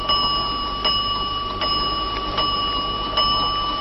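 Gilt mantel clock ticking faintly, about one tick every three-quarters of a second, over a steady high ringing tone.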